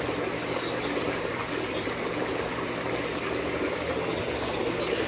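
Steady splashing and trickling of water from a garden fish pond's fountain outlet pouring into the pond.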